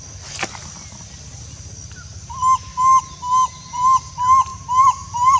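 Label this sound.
animal call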